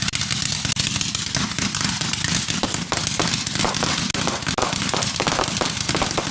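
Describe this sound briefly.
Fireworks finale: dozens of aerial fireworks launching and bursting in rapid, overlapping succession, with crackling stars.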